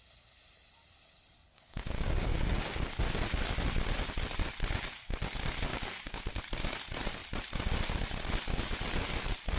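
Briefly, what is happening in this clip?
Short Stack firework fountain hissing steadily as it sprays sparks.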